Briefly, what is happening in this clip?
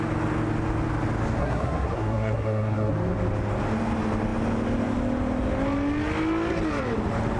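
Car engines on a freeway, their pitch rising under acceleration and falling off several times, over a steady road and wind rumble.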